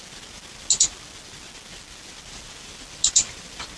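Two quick pairs of faint computer mouse clicks, about a second in and again near the end, over near silence.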